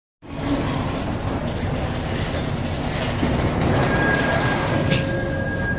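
Steady carriage noise heard from inside a Seoul Metropolitan Subway Line 1 electric commuter train, starting abruptly half a second in. A steady high whine joins about four seconds in.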